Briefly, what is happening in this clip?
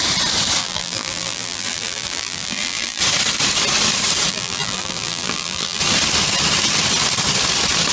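Chicken drumsticks sizzling on the grate of an open charcoal grill, a steady hiss dotted with small crackles and pops.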